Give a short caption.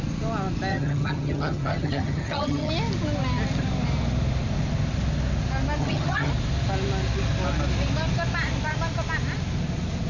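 Intermittent talking between people over a steady low rumble.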